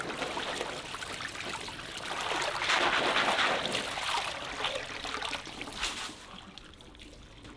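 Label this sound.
water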